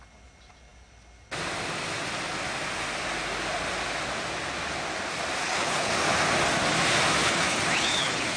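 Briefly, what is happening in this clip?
Surf breaking and washing up a sandy beach.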